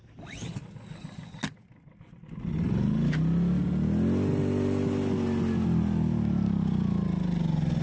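Powerhorse 2000-watt inverter generator's small gas engine pull-started cold on choke: after a few faint clicks and rattles, it catches about two and a half seconds in and runs, its speed rising and then easing back down. The owner judges it needs a little more choke.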